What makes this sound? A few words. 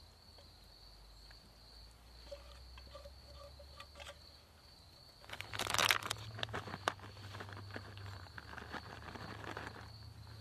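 cooking utensils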